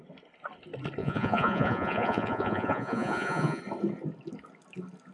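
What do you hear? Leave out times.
Scuba regulator breathing heard underwater.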